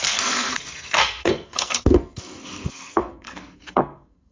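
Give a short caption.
A quick run of kitchen cooking sounds.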